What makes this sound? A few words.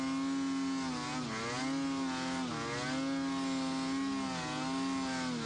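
snowmobile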